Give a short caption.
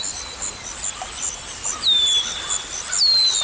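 Nature ambience of insects trilling steadily in a fast, even pulse, with birds giving many short falling chirps.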